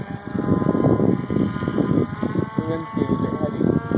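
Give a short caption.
Electric RC plane's Turnigy brushless motor and propeller whining steadily in flight, its pitch shifting slightly, over gusty wind buffeting the phone's microphone.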